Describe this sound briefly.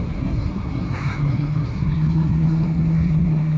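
Outdoor city ambience: a steady low rumble with a held hum.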